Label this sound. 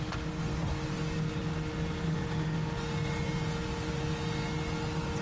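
mechanical hum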